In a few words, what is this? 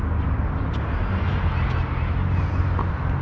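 tennis ball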